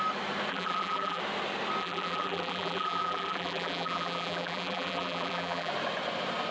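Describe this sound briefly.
Heavy earthmoving machinery's diesel engine running steadily.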